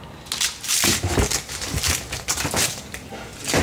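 Shoes in plastic wrapping and cardboard boxes being handled: irregular crinkling rustles and light clicks, the loudest just before the end.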